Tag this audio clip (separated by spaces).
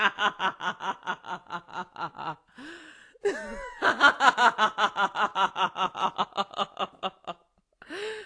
macbeth evil-laugh wicked shakespeare witch cackle voice